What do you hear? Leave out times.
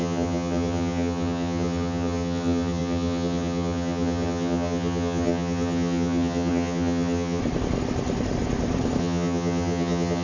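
An unseen engine running steadily at a constant speed, a steady hum with no change in pitch.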